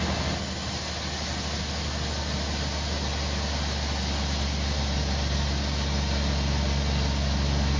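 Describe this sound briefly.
Large sawmill band saw running and cutting lengthwise through a log: a steady, loud machine noise of blade and motor.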